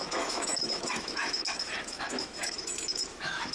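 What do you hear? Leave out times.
Two small dogs play-fighting.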